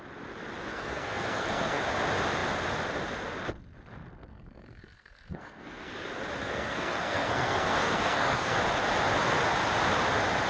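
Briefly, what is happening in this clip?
Airflow rushing over the onboard camera's microphone on an unpowered slope-soaring RC glider in flight: a loud, steady rush that rises and falls with airspeed.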